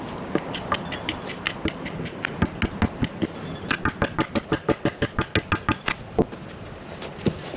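Hammer blows on a timber garden-bed edging board, a run of about two dozen sharp knocks that speed up to three or four a second and stop about six seconds in, with one more knock near the end.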